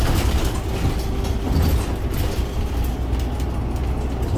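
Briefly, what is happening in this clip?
Scania OmniLink three-axle city bus with a biodiesel engine, heard on board while driving: a steady low engine rumble with a drivetrain whine that rises and falls as the bus speeds up and slows. Several sharp knocks and thumps break through.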